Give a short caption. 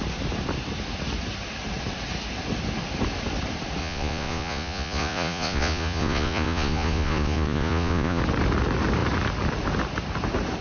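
Train running over a rail bridge.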